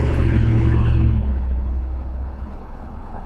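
A car driving past close by: engine hum and tyre noise come in suddenly, hold steady for about two seconds, then fade away.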